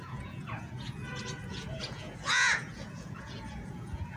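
A single short, loud bird call, crow-like, a little past halfway, over faint chirping of other birds.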